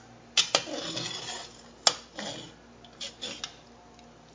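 A metal ladle clinking against a metal cooking pot as boiled chicken is scooped out of the broth: two quick clinks about half a second in and a sharper one about two seconds in, with the broth sloshing after them.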